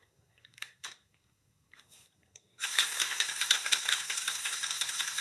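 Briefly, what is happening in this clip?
Plastic LEGO pieces clicking and rattling as the model is handled and adjusted: scattered sharp clicks throughout.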